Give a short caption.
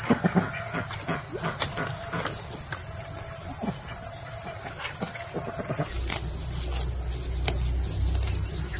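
Farm animals calling against a steady high-pitched drone, with scattered clicks and leaf rustle from hands picking leafy greens.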